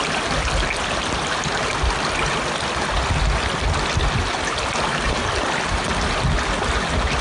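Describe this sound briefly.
A creek running between snow banks, a steady soft rush of flowing water.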